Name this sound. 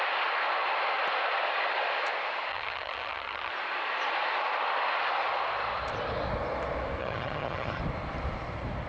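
airplane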